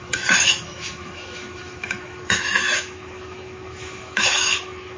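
A metal spoon scraping across a ceramic plate three times, each scrape starting with a sharp clink, as rice is scooped up.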